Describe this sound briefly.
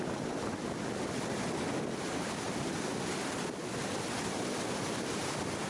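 Stormy sea surf breaking and washing in a continuous rush, with strong wind buffeting the microphone.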